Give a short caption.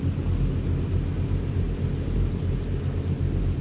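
Steady low hum of a motor or machine running.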